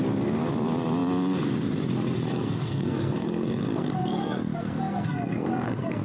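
Dirt bike engines running and revving as riders pass, the pitch climbing about a second in.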